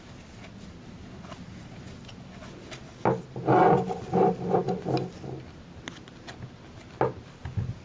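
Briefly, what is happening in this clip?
Small clicks and rubbing as a loom hook works yarn loops over the pegs of a plastic round knitting loom. The hook knocks against the pegs with a few sharper clicks.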